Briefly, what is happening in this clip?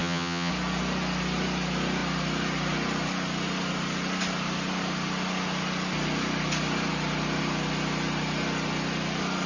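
Small open-frame portable generator engine running steadily on biogas, under a light electrical load.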